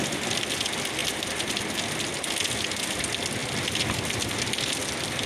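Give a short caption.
Steady downpour of rain falling on leaves and the ground, an even hiss.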